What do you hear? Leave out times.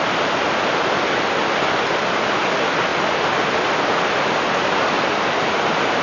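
Mountain stream rushing over rocks and small rapids.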